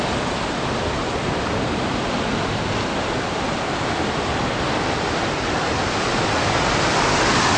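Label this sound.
ocean waves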